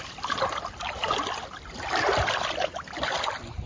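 Shallow stream water splashing and trickling in an irregular patter, dying away near the end.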